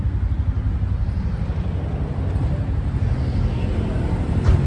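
Motorized tuk-tuk running on the road: a steady low engine rumble with road noise. There is a click about four and a half seconds in, after which the engine note grows louder.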